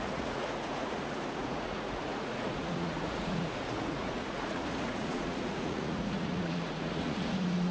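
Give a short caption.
Rough surf and wind noise, with the faint drone of a center-console boat's triple outboard engines under it. The engine note falls and rises in pitch a few times as the throttle changes while the boat runs through the breaking waves.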